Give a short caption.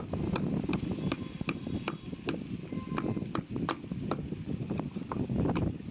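Wooden pestle pounding pieces of tender green coconut in a small mortar.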